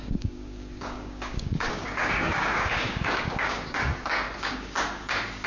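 Light hand clapping from a few people: short, even claps about three a second, starting about half a second in and tailing off near the end, with a soft knock just before.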